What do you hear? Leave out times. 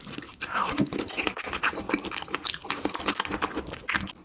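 Close-miked eating sounds: chewing and biting into strawberry cream cake and fresh strawberries, with many small wet mouth clicks and smacks.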